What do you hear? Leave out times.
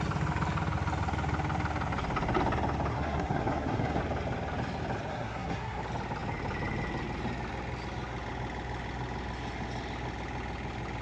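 John Deere 5310 tractor's three-cylinder diesel engine running steadily as the tractor moves off.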